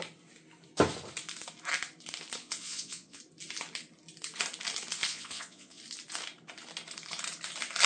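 Oreo biscuit packaging being torn open by hand, its plastic wrapper crinkling and crackling continuously with a few sharper snaps. It stops suddenly near the end, right after the loudest snap.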